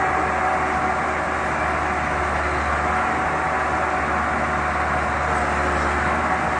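Sonalika tractor's diesel engine running with a steady low drone.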